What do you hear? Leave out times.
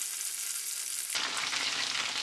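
Chicken karaage (floured chicken thigh pieces) deep-frying in hot oil in a frying pan.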